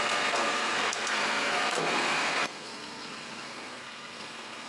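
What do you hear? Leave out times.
A truck's engine running loud and steady, with a few clicks and clanks.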